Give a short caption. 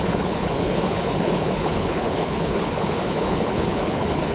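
A mountain river rushing steadily over a low rocky cascade and churning in the pool below.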